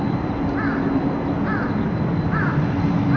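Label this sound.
crow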